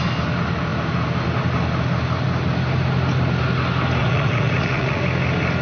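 Pickup truck engine idling, a steady low hum.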